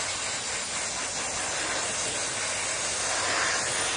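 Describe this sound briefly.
Soda blaster gun spraying bicarbonate soda with compressed air.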